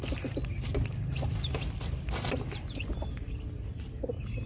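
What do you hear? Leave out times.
Chickens clucking among feeding puppies, over many small clicks and crunches of the puppies eating from a plastic bag.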